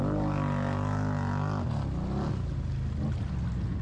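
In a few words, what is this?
UTV engine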